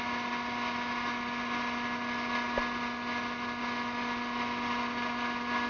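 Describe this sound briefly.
Dremel 3D40 3D printer humming steadily during filament loading, with a low steady tone and several fainter higher ones from its fans and motors.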